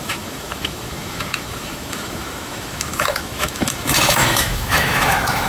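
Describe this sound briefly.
Fingernails picking at and peeling the plastic wrapping on a paper pad.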